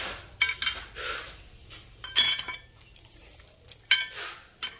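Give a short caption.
Solid steel shafts clinking and knocking against one another as they are handled on a pile of steel parts: a series of sharp metallic clinks, some ringing briefly, mixed with the handling of a steel tape measure being drawn out.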